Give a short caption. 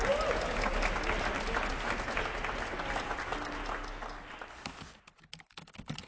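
Concert hall audience applauding steadily.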